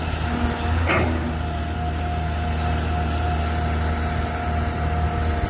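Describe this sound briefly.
Caterpillar 320D hydraulic excavator's diesel engine running steadily under load while digging soil.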